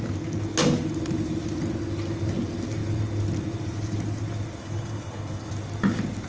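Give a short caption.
Vegetable soup simmering in a steel pot while a ladle stirs it, over a steady low hum.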